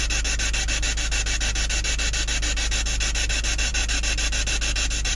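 Steady hiss over a low hum, with a faint, fast, even pulsing, and one brief short sound near the end.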